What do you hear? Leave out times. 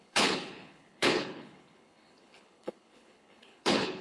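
Bread dough for nan-e-barbari slapped hard onto a granite countertop while being kneaded. Eleven sharp slaps.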